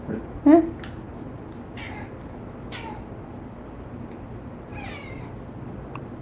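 Domestic tabby cat chirping at a laser dot on the ceiling: about six short, fluttering calls spread a second or so apart, the loudest and lowest about half a second in.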